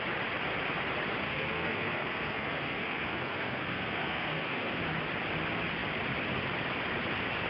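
Heavy rain pouring down in a storm, a steady, even hiss.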